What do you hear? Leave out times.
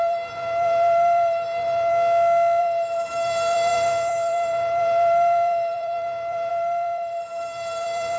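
Outdoor warning siren winding up.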